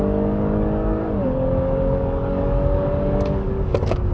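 The turbocharged 3.0-litre V6 of a 2018 Audi S5 Sportback at full throttle, heard from inside the cabin, its note climbing steadily. It drops once with an upshift of the eight-speed automatic about one and a half seconds in, then climbs again before fading near the end, where a few clicks are heard.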